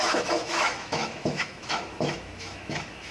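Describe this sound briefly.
A wooden spatula scrapes and stirs dry, crumbly gram flour across a kadai as the flour is roasted in a little ghee.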